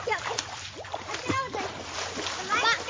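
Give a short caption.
Children splashing and playing in water, their high shouts and calls mixed with splashes.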